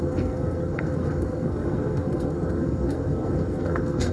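A cat eating the last of its food from a bowl, making faint, scattered small clicks and smacks over a steady low hum.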